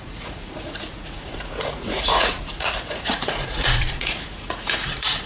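A small cardboard box being opened by hand: card rustling and scraping, with short clicks and two sharp snaps, starting about two seconds in.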